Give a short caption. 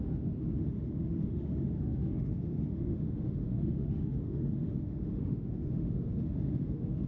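Steady low cabin rumble of a Boeing 737-800 taxiing: its CFM56-7B engines at low thrust and the wheels rolling over the taxiway, heard from a window seat inside the cabin.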